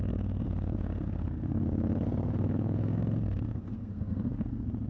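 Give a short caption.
Triumph Scrambler 1200 XC's 1200 cc parallel-twin engine running under way.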